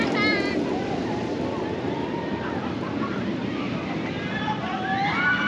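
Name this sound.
screaming riders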